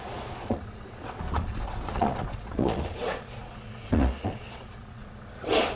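Knocks and bumps from someone cleaning around a kitten pen, with the loudest thump about four seconds in. Two short hissing sounds come near the end.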